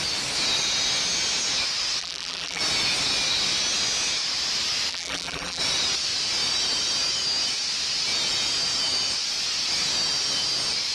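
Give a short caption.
Handheld angle grinder grinding a 52100 bearing-steel parang blade: a loud, steady hiss of the abrasive disc on the steel.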